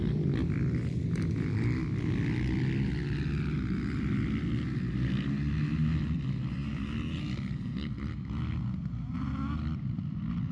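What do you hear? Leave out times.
A pack of racing quads, mostly 450s, running hard around a grass track. The engines rev up and back off continuously, their pitch climbing and dropping as the riders accelerate out of bends and shut off into them.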